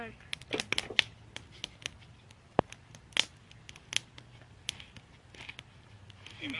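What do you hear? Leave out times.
Wood campfire crackling, with sharp, irregular pops scattered all through.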